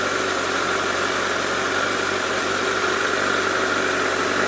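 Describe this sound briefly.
Honda CBR1000RR Fireblade's inline-four engine running at low revs and idling as the bike rolls at walking pace to a stop.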